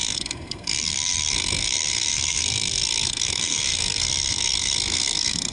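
Conventional trolling reel being cranked to bring in line, its gears and pawl clicking in a steady run, with a short break a little under a second in.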